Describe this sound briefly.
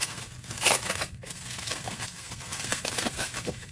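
Hands plating snacks: clicks and knocks of a plastic plate and tubs, with stretches of rustling, crinkling noise in three bursts.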